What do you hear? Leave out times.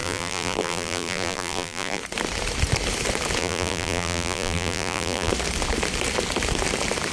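Steady rain falling, with many individual drops ticking sharply against the constant hiss.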